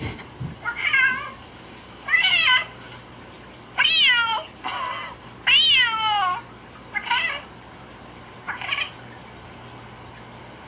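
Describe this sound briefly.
A cat meowing repeatedly.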